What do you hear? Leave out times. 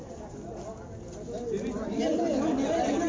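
Several people talking over one another.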